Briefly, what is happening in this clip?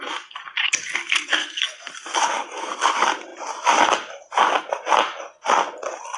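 Ice chunks coated in dry matcha powder being bitten and chewed, a dense, irregular run of crisp crunches.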